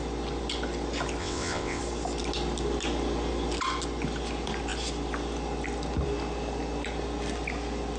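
Plastic ketchup squeeze bottle being handled and squeezed onto a plate, with one short, loud squirt about three and a half seconds in, amid small clicks and taps, over a steady low hum.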